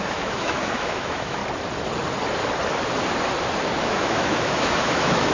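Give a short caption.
Ocean surf washing ashore.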